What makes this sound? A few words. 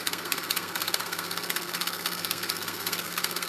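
mechanical hum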